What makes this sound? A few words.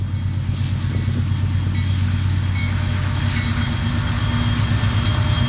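diesel locomotive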